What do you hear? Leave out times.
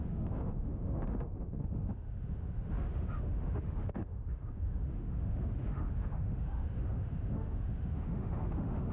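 Wind buffeting the microphone of a road cyclist riding at speed: a loud, steady low rumble.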